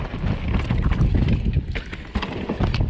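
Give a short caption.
Mountain bike rolling down a rocky trail: tyres crunching over stone and the bike rattling, with many irregular sharp clicks and knocks over a steady low rumble.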